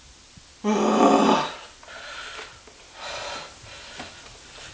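A brief, wordless vocal sound about a second in, held on one pitch, followed by two faint breaths.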